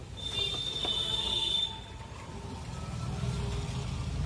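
A high, steady squeal lasts about a second and a half, then a motorcycle engine rumbles past on the wet road, growing louder toward the end.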